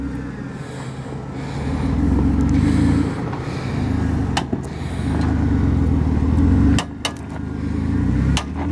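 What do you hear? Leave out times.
Jeep Wrangler JK engine running at low speed, its throttle swelling and easing repeatedly as it crawls over rocks, with scattered sharp knocks and clicks.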